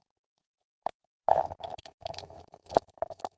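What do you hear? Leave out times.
Hands handling the plastic case of an automatic blood pressure monitor as it is taken apart: AA batteries coming out and the case being opened, giving irregular small clicks, knocks and scraping, with two short pauses.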